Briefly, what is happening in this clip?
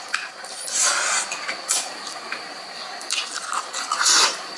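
Close-up slurping and chewing of saucy instant noodles, wet squishy mouth sounds.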